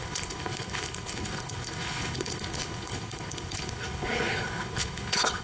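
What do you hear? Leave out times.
Small wood fire crackling with many sharp pops as sticks are poked into it.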